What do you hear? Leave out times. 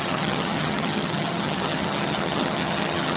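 Steady outdoor hiss with a faint, even engine hum underneath.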